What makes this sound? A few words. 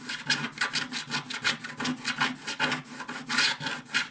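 scratch stylus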